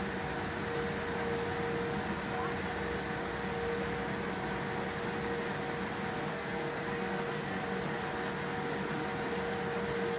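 Steady cabin noise inside a Boeing 787-9 as it taxis: the engines at low thrust, air-system hiss and a steady hum.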